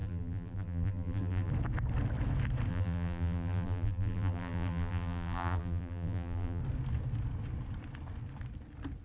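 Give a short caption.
Electric mountain bike rolling fast down a loose gravel trail: tyres crunching over gravel, with steady wind rumble on the action-camera microphone. A few sharp knocks as the bike rattles over bumps.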